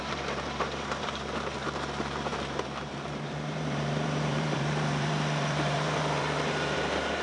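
Kubota BX2380 compact tractor's three-cylinder diesel engine running steadily under load as it drags a box blade over a gravel driveway, with gravel crunching. The engine grows louder in the second half as the tractor passes close by.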